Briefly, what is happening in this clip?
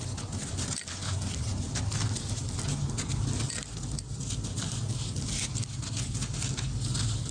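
Gritty charcoal shapes being squeezed and crumbled by hand, with many small crunches and crackles as the grains break and fall. A steady low rumble runs underneath.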